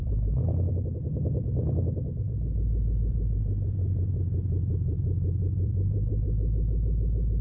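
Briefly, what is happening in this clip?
2012 Ford Mustang GT's 5.0 Coyote V8 heard right at the tailpipe through Flowmaster Outlaw axle-back mufflers.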